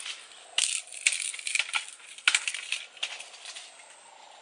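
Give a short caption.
Dry bamboo strips and dry grass rustling and crackling as they are split and handled, in irregular bursts with quiet gaps between.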